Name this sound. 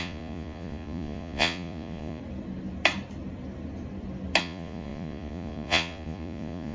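metronome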